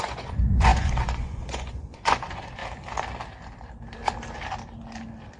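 Small steel fasteners for a suspension pinch bolt (bolt, nut and lock washer) being picked up and handled, clinking against each other and against metal in a string of light, separate clicks.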